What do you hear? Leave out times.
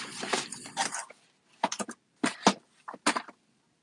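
Handling clatter.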